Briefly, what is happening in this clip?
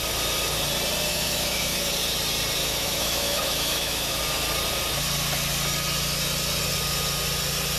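A Lucas Mill's engine running steadily under load, driving a chainsaw bar and chain through a large log to mill a wide slab. The chain cuts the wood with a steady, high-pitched rasp over the engine note.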